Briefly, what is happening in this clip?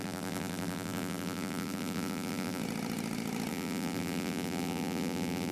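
Saito FG-57T twin-cylinder four-stroke petrol boxer engine of a large RC model Corsair, driving a 22x10 propeller.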